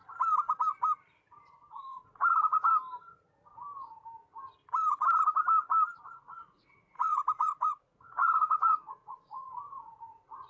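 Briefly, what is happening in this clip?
Zebra dove (perkutut) cooing.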